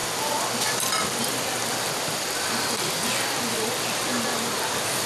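Red-pepper-sauced deodeok sizzling steadily on a hot stone platter, with a couple of light utensil clinks about a second in.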